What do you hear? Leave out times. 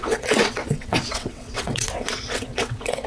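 A person biting into a large sandwich of crusty toasted bread filled with crispy chicken and onion rings.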